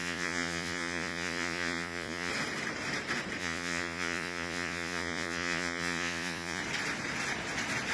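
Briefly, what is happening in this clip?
Hailstorm: small hailstones pelting down in a dense, steady rattle of countless tiny impacts on roofs, paving and plants, growing slowly louder.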